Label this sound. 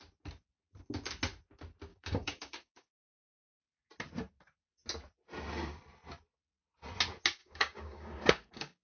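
galley fittings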